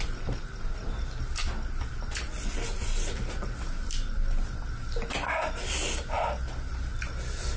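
Close-up eating sounds of rice and fish curry being chewed, with sharp wet mouth clicks scattered throughout. About five seconds in comes a louder, sharp breath.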